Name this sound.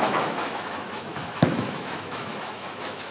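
bowling pins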